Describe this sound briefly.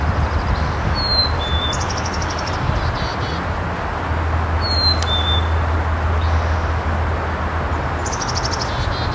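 Male Anna's hummingbird singing from a perch.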